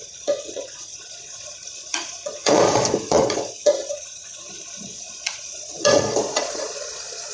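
Metal spoon scraping and knocking against an aluminium cooking pot as cooked green tomato sabzi is scooped out. There are a scattering of short, sharp clinks, the loudest about two and a half seconds in and again about five and a half seconds in.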